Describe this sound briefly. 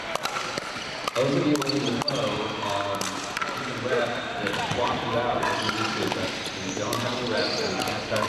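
Pickleball paddles hitting the plastic ball, a string of short sharp pocks scattered irregularly from play on several courts, over a steady babble of players' voices in a large indoor hall.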